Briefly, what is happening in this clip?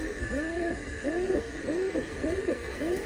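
Domestic pigeons cooing.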